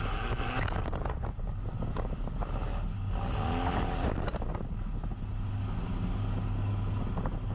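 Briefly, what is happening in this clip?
Compact demolition derby car's engine, heard from inside the gutted cab, running hard and revving up and down.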